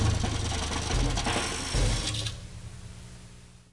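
Closing seconds of an experimental free-jazz recording: dense, rattling drum and percussion clatter over electric guitar and bass, with two louder hits, thins out and fades, leaving a low steady hum before the sound cuts off just before the end.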